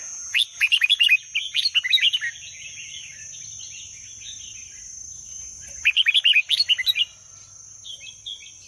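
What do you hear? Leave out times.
Red-whiskered bulbul singing.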